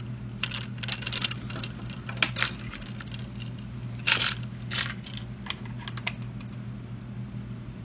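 Lego minifigures and plastic pieces being handled and pressed onto their stands: scattered light plastic clicks and taps. A few louder ones come about two and four seconds in, over a faint steady low hum.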